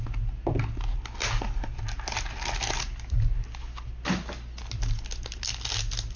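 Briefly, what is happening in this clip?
Upper Deck Black Diamond hockey card pack being torn open by hand.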